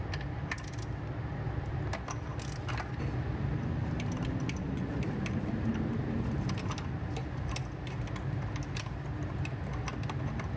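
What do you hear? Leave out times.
Scattered metallic clicks and clinks from a Torx-bit socket and ratchet working on the idle air valve bolts of an engine.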